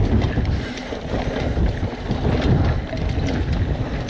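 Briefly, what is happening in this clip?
BMC Twostroke AL hardtail mountain bike riding over dirt singletrack: steady tyre noise with a low rumble, and a constant run of clicks and rattles from the bike over roots and bumps.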